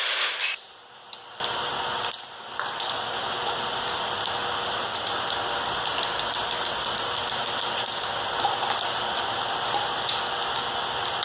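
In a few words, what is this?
BB revolver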